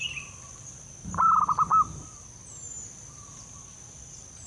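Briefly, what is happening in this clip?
Zebra dove (perkutut) cooing.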